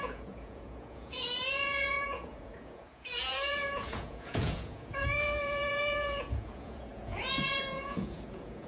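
Domestic cat meowing over and over: five long, level-pitched meows about two seconds apart. A single sharp click comes about halfway through.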